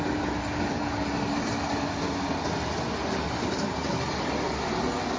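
Large dump trucks driving along a dirt road: a dense rumble of engines and tyres on gravel, with a steady hum that fades out about halfway through.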